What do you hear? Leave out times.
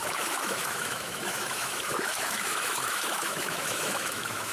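Shallow muddy creek water rushing steadily.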